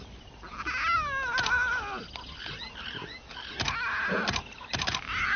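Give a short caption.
Steady high-pitched insect drone.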